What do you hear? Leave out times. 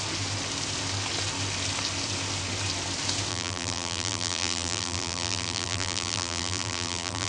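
Garfish fillets sizzling in a frying pan, a steady hiss over a low steady hum.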